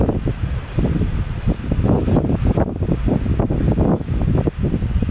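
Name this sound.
wind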